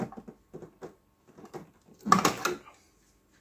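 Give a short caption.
Irregular clicks, knocks and rustling as charger parts and tools are handled during reassembly.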